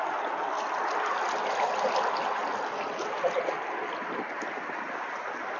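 Water rushing and splashing along the hull of a small boat under way in shallow water: a steady wash with a few small splashes about halfway through.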